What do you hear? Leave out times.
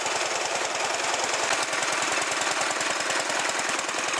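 1935 International Harvester LB single-cylinder, hopper-cooled engine running steadily, a fast, even string of exhaust beats.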